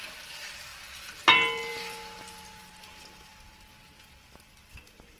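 Egg and gram-flour omelette batter sizzling as it hits the hot oiled pan, the hiss dying away over a few seconds. About one and a half seconds in, the glass mixing bowl knocks against the pan with a sharp clang that rings on briefly.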